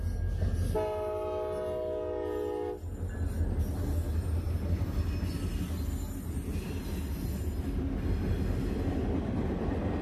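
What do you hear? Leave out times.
Lead CSX locomotive's air horn sounding the grade-crossing signal, long, long, short, long, over the steady ringing of the crossing bell.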